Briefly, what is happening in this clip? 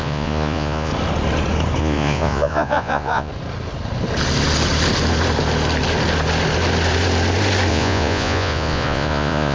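Dirt bike engine running under way, revving up a few times as it pulls through gears, with water splashing from the tyres as it rides through a shallow stream.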